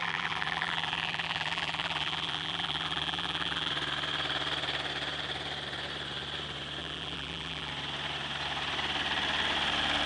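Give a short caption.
Rotax 582 two-stroke twin aircraft engine turning a propeller at high power on a test stand. Its speed dips and recovers a few times.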